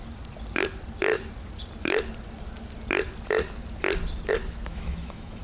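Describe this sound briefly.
Whitetail deer grunt call blown by a hunter.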